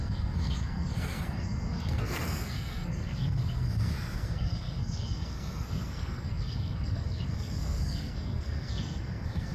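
Small birds chirping, many short calls, over a steady low rumble, with a brief rustle about two seconds in.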